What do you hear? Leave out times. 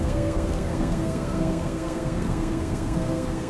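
Recorded rain falling steadily.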